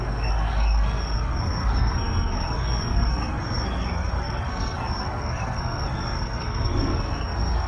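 Outdoor ambience: a steady high-pitched insect trill, with short bird chirps scattered through it over a low rumble.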